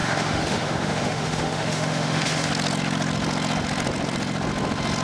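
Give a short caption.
Kamov Ka-26 coaxial-rotor helicopter hovering, its twin nine-cylinder radial piston engines running steadily under the rush of the rotors. The engine note shifts slightly a couple of times.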